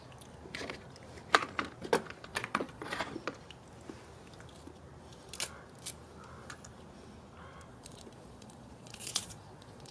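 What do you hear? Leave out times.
Cooked California pink crab shell being cracked and peeled apart by hand.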